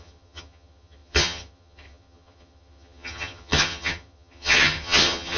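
GB Pockit lightweight stroller frame clicking and clattering as it is worked to fold it. There is a single knock about one and a half seconds in, then a run of clicks and rattles, loudest near the end.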